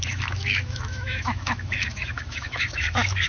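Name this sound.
duck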